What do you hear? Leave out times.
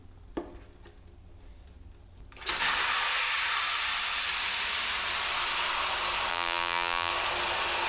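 Water spraying from a handheld shower head into a foil-lined cardboard ramen pot.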